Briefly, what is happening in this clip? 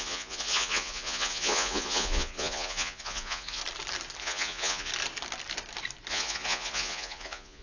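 Thin clear plastic bag crinkling loudly and continuously as hands open it and work a bundle of small ziploc drill bags out of it, in an irregular run of crackles.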